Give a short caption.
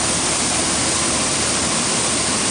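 John Deere 4400 combine's engine running steadily.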